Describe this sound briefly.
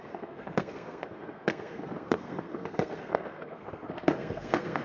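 Many fireworks going off across a town at once.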